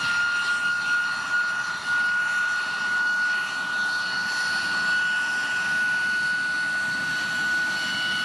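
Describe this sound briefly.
De Havilland Vampire's jet engine whining as the jet taxis.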